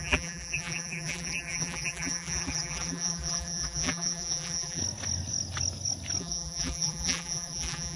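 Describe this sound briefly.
An insect chorus chirping steadily in a high, rapidly pulsing trill, over a low rumble with the scattered scuffs of footsteps.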